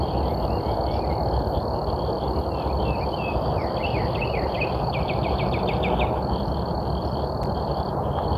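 Crickets trilling with a steady high-pitched note, joined about halfway through by a run of short, quick chirps, over faint low background noise.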